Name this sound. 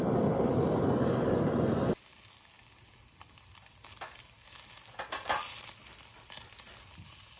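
sizzling meat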